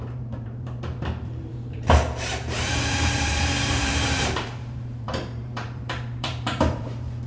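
Cordless drill driving a screw into a drywall anchor through a shelf bracket, running steadily for about two and a half seconds near the middle, then a few short clicks and knocks as the drill and bracket are handled.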